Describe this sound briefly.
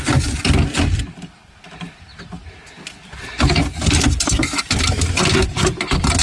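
Rustling and clicking of hands handling wires and small solderless connectors up close, in two bursts.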